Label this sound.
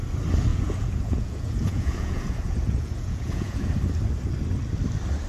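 wind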